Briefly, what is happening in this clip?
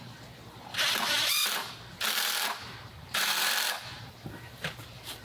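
DeWalt cordless drill driving screws through a board into a wooden frame.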